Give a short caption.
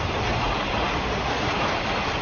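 A JR Freight container train passing close by: a steady rumble and clatter of wagon wheels on the rails.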